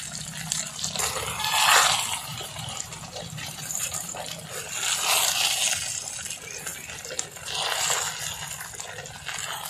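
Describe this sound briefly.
Stuffed brinjals sizzling in hot oil in a clay pot, with a spatula stirring and scraping through the masala in several louder bursts.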